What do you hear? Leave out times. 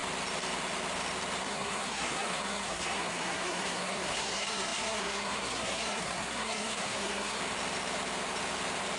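Murphy diesel engine running steadily as it powers a sawmill.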